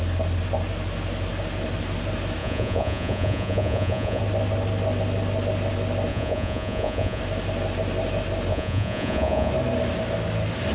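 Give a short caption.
BMW E39 540i's 4.4-litre V8 starting from cool on petrol and settling into a fast idle through its quad exhaust.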